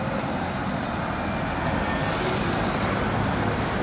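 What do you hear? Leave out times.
Road traffic on a busy city street.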